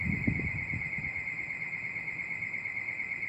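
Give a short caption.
Departing bi-level commuter train rumbling on the rails.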